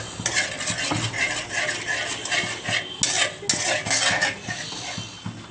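A flat metal spatula stirring and scraping whisked yogurt around a metal kadai, making irregular scrapes and taps against the pan. The scraping thins out and gets quieter about four and a half seconds in.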